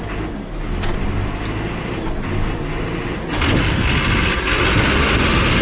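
Diesel engine of a Cat 420F backhoe loader running hard as the machine drives across a dirt yard on a wheelie run, a steady engine drone that grows a little louder about three and a half seconds in.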